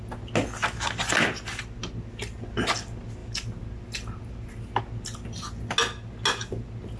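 Scattered light clicks and taps of a spoon and fork on a plate and a plastic takeout container being handled, with chewing.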